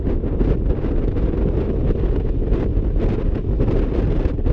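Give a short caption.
Wind buffeting the microphone of a Honda ADV 150 scooter rider at road speed: a steady low rush.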